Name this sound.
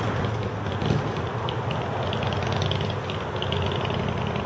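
motorcycle engine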